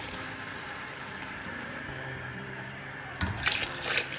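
Water poured from a jug into a metal pot of cooked lentils, a steady splashing stream that grows louder and choppier about three and a half seconds in.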